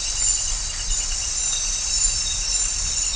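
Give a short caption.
Amazon rainforest night ambience: a dense chorus of insects and frogs.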